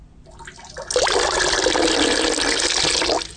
Dropping Water v2
Just someone dropping water into water
Drop, Drops, water, Splash